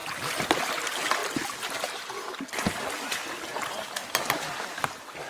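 River water sloshing and splashing as men crawl over a chain of floating plastic cases, with scattered short knocks.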